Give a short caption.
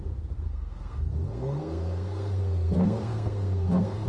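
Mercury Cougar's exhaust, a 2.5-inch Trubendz cat-back with a Dynomax Super Turbo muffler, as the parked car's engine is revved in repeated throttle blips from idle.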